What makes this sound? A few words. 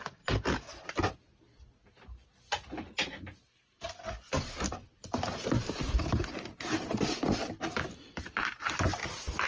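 plastic wrap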